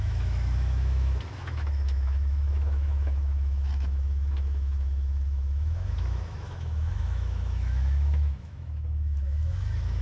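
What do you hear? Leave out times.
Jeep Wrangler TJ engine running at low revs as it crawls over boulders. A steady low rumble eases off briefly a few times.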